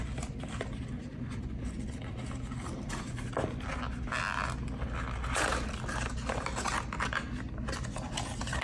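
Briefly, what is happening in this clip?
Paperboard packaging rustling and crinkling as it is handled, with light clicks and scrapes while a charging puck and its cable are worked out of their paper tray. A few louder rustles.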